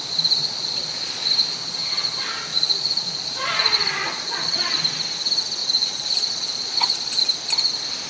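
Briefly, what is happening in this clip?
Crickets chirping in a steady, pulsing chorus.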